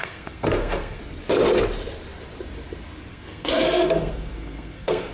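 Handling noises as the steel round-knife blade is lifted out of rust-remover liquid in a cut-down plastic bottle: a few short knocks and scrapes of plastic and metal, loudest about one and a half seconds in and again near four seconds.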